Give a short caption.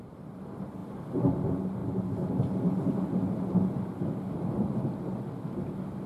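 Thunder.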